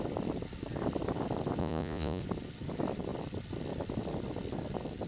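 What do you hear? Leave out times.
Wind rushing over the microphone of a camera on a moving bicycle, mixed with the tyres rolling on the track surface.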